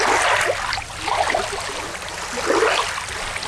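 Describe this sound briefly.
Danube river water lapping at a sandy shore.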